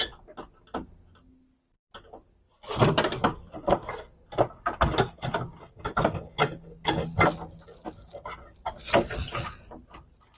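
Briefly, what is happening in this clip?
Hands working on the opened CD changer's plastic and sheet-metal parts and cables: clusters of clicks, rattles and scraping.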